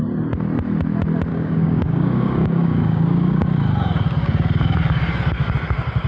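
A small engine running with an even pulsing beat, its speed rising and falling a few times. Light clicks and clatter run alongside it.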